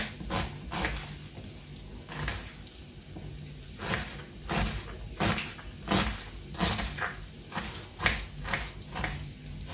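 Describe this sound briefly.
Kitchen knife dicing red onion on a wooden cutting board.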